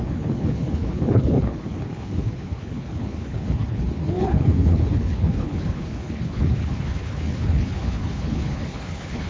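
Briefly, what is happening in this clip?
Steady rain falling.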